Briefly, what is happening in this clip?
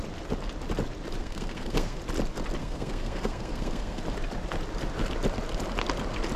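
Bicycle tyres crunching over loose gravel and stones on a rough downhill dirt road, with many sharp knocks and rattles as the wheels hit stones, over a steady low rumble.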